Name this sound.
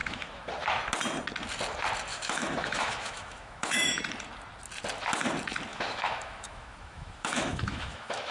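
gunshot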